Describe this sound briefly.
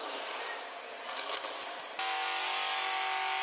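Supercharged modified pulling-truck engines at full throttle under load while pulling a sled.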